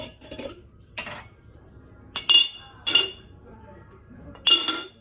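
Glass jars clinking as they are handled and set down among other jars: several knocks, the loudest about two seconds in and near the end, each ringing briefly.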